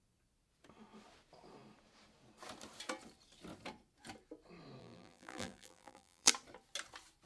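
A hungover man groaning and stirring on the floor, with a falling groan about halfway through and two sharp knocks near the end.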